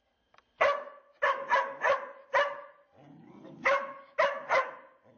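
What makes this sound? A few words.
dog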